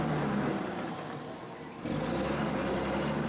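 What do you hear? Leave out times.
A large vehicle's engine running steadily.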